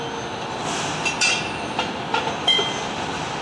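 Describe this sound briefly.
Steady hum of machine-shop machinery.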